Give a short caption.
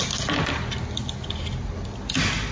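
Ice cubes being popped out of a plastic ice-cube tray and dropped into a plastic cup: scattered small clicks and cracks.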